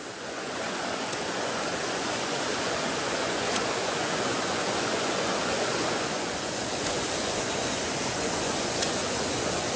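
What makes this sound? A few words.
stream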